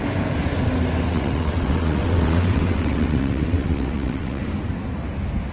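Road traffic passing close by: cars and pickup trucks driving past, their engine and tyre noise swelling to a peak about one and a half to two and a half seconds in and then easing off.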